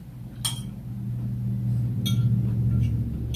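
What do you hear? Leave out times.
Metal spoon and fork clinking and scraping against a ceramic plate: several sharp clinks spread through.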